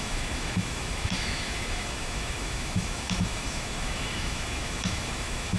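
Computer mouse clicking three times, about two seconds apart, with softer taps between, as chess moves are made on screen; otherwise near silence.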